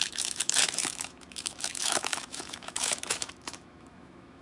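Wrapper of a football trading-card pack crinkling and tearing as it is ripped open by hand and the cards are pulled out, in a run of dense crackles that stops a little before the end.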